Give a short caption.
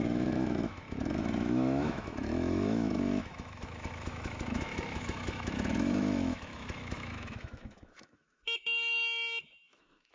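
Dirt bike engine revving up and down under load on a steep climb, the pitch rising and falling with the throttle.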